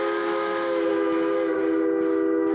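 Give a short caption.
A three-chime steam whistle from the Central Railroad of New Jersey, mounted on Baldwin No. 26 steam locomotive, sounding a chord in long blasts.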